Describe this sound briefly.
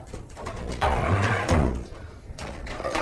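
Plastic body of a Carpet Pro CPU-4T upright vacuum being handled and turned around on a wooden tabletop, with no motor running: a series of knocks, clunks and scrapes.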